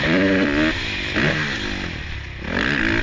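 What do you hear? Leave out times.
Kawasaki KX450F four-stroke single-cylinder motocross engine revving hard, its pitch rising and dropping over and over as the throttle opens and shuts, with brief drops in level when it is shut off. Heard from a helmet-mounted camera.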